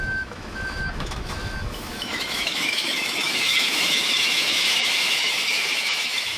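A truck's reversing alarm beeps about four times, roughly one beep every three-quarters of a second. About two seconds in, a loud, dense rush and clatter of glass bottles starts as they pour out of the recycling truck's compartments onto concrete. It stops shortly before the end.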